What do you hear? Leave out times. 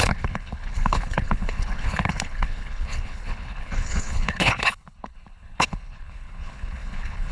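Mountain bike riding dirt singletrack: tyres rolling over dirt and rock with frequent sharp rattles and clicks from the bike, over a heavy low wind rumble on the action camera's microphone.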